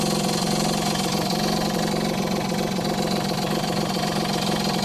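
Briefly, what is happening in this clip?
Modenas Dinamik 120 two-stroke single-cylinder engine idling steadily, with a leaking cylinder head gasket that blows air bubbles at the head joint.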